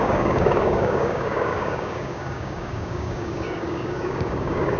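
Steady outdoor rumble and hiss, with faint soft thuds of a soccer ball being kicked: one right at the start and another about four seconds in.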